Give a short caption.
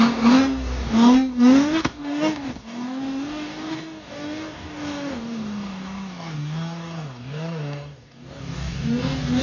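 Off-road Jeep engine revving up and down again and again, its pitch repeatedly climbing and falling as the driver works it through slippery mud.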